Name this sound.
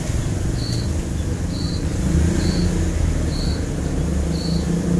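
insect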